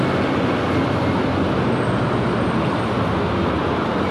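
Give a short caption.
Steady road traffic noise from passing vehicles, an even, continuous wash of sound.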